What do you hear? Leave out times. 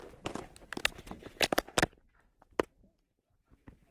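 A kitten's paws and claws scratching and tapping right against the camera, a quick run of sharp clicks and scrapes.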